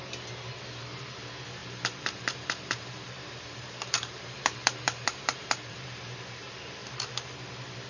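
Light plastic clicks and taps from fingers handling a hard plastic Hello Kitty compact case, in quick runs of several clicks, with a last pair near the end.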